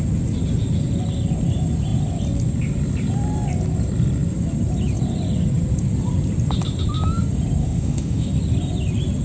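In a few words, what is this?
monkey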